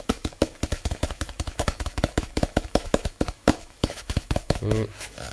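Rapid, irregular light taps, several a second, from fingers working spilled metal polishing powder back into its small jar. A short voice sound about four and a half seconds in.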